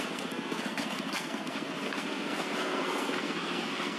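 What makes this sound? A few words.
ambience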